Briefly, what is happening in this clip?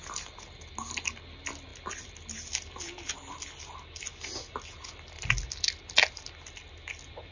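Long-coat Chihuahua licking and nibbling a thin, round treat held in a person's fingers: irregular small wet clicks and crunches.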